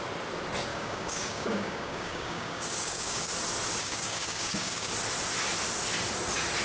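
Busy commercial kitchen: a few short clatters over steady background noise, then, about two and a half seconds in, a loud, steady rushing hiss of running kitchen machinery suddenly takes over and holds.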